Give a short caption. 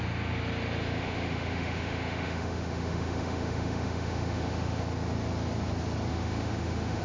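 Motorboat engine running steadily at planing speed, with the rush of the churning wake.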